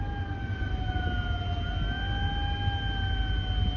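Locomotive running slowly, heard from inside its cab: a low rumble under a steady whine that sags and rises slightly in pitch, with a faint high steady tone above it.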